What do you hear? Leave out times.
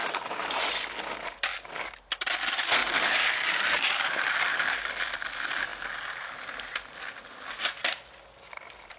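Skateboard wheels rolling over rough asphalt, a steady grinding rumble broken by frequent sharp clicks and clacks of the board.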